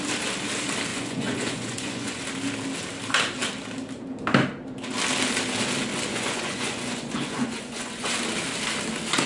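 Clear cellophane gift wrap crinkling and rustling continuously as it is gathered and pinched around a potted plant, with a few louder snaps.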